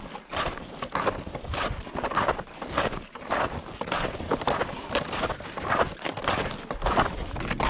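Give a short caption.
Snowshoe footsteps crunching in snow, a quick, steady walking rhythm.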